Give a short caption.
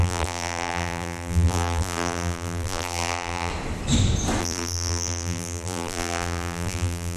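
Squash rally.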